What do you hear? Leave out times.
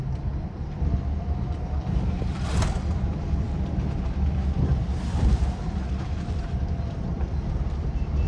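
Car running on the road, heard from inside the cabin: a steady low engine and tyre rumble.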